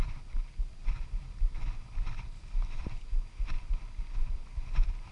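Low, irregular thumping rumble of wind and handling noise on a wearable action camera's microphone, with faint scratchy scuffs over it.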